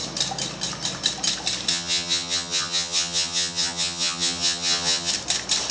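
Wire whisk beating pancake batter in a bowl, clicking against the bowl in a quick, even rhythm of about six strokes a second.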